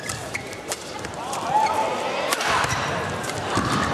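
Badminton rally: a few sharp strikes of rackets on the shuttlecock, with court shoes squeaking on the playing mat about two seconds in.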